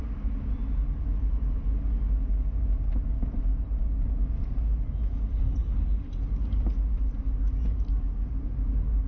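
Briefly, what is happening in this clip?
Car driving along a street, heard from inside the cabin, with a steady low rumble of engine and road.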